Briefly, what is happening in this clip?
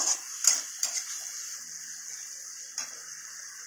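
Chopped tomatoes frying in oil in a steel kadai, with a steady sizzle.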